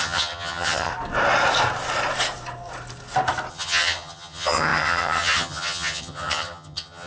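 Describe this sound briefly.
Bundles of blue data cable rubbing and scraping against each other and the plywood backboard as they are handled, in irregular rustling bursts with a few clicks, over a steady low hum.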